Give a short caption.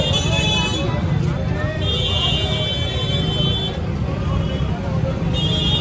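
Busy street-market bustle: many overlapping voices of a crowd, with vehicle horns sounding several times in short blasts.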